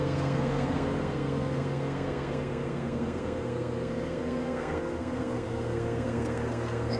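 A steady low hum made of several held tones, with a slight shift in its pitches about halfway through.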